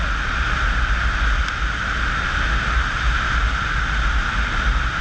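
Steady wind rush and road noise from a motorcycle at highway speed, with low wind buffeting on the microphone.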